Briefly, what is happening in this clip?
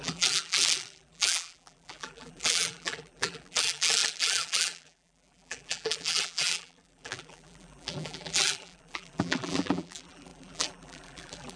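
Cordless drill running in short bursts, backing out the retaining bolts of the connectors on a GM engine computer (PCM), mixed with clicks and rustle of the wiring harness being handled.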